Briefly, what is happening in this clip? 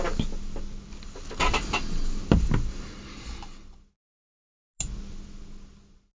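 Small clicks and taps from handling metal tweezers over a silicone work mat, with a steady low hum behind them.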